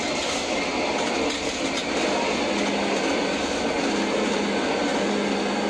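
Ship-to-shore container crane's hoist machinery running as the spreader lowers a container down onto a truck chassis, heard from the operator's cab: a steady mechanical clatter and hiss, with a low hum coming and going from about three seconds in.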